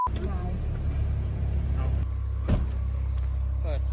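Steady low road rumble inside a moving car's cabin, with a short beep right at the start and a single knock about two-thirds of the way through.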